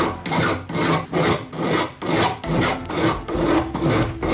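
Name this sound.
file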